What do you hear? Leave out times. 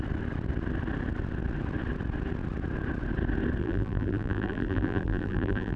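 Steady road and wind rush while riding down a wet dirt road, with a steady high whine running through it.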